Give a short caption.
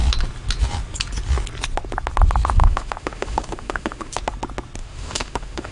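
White plastic handheld can opener being cranked around the rim of a metal can close to the microphone, cutting the lid.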